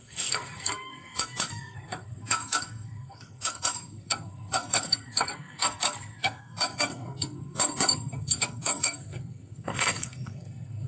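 Steel hand tool striking and clinking against metal engine parts: about twenty sharp, irregular metallic knocks with a short ring, clustered between about one and nine seconds in, over a faint low hum.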